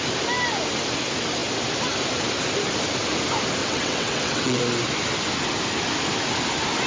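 Waterfall: water rushing steadily over rocky cascades in a loud, even roar, with faint voices now and then underneath.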